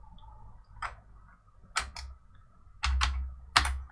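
Computer keyboard keystrokes: about six separate sharp clicks at uneven intervals as a search term is typed, over a faint low hum.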